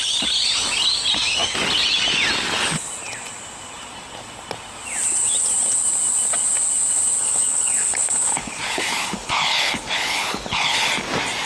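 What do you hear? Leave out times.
Tent fabric rustling and crinkling as a tent is unfolded and pitched.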